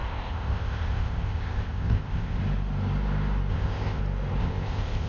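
Suzuki GSX-S1000GT motorcycle's inline-four engine running steadily on the move, with wind rumble on the microphone.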